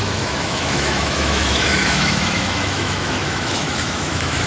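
Street traffic noise with a steady low engine hum underneath.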